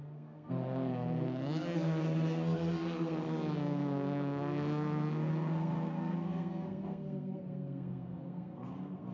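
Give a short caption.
Suzuki Swift competition car's engine revving hard on a dirt track, its pitch rising and falling quickly again and again with throttle and gear changes.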